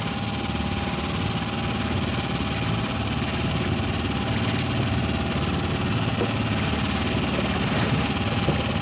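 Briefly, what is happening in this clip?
Small engine on a fishing boat idling steadily, with occasional sharp knocks as the black fishing net is hauled in by hand over the side.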